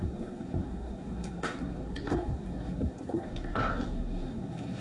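Close-up eating sounds of a cinnamon roll: a handful of short clicks and wet smacks, the loudest almost four seconds in.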